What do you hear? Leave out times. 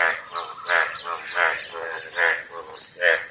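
A chorus of frogs croaking in standing rainwater after rain.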